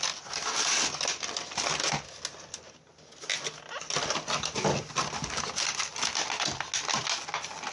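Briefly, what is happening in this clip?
Clear plastic blister packaging of trading-card pin collection boxes crinkling and crackling in irregular bursts as it is handled and pulled open by hand.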